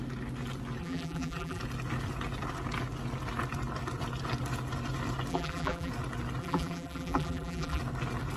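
A pot of corkscrew pasta and broccoli boiling, stirred with a wooden spoon that knocks lightly against the pot a few times about five and a half to six and a half seconds in. A steady low hum runs underneath.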